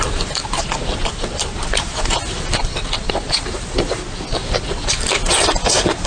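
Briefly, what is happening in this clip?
Close-miked eating sounds: a person chewing food taken from the bowl with chopsticks, with many short mouth clicks and smacks.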